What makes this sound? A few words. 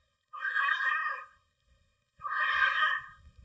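cat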